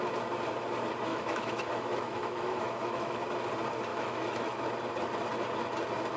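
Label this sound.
coffee grinder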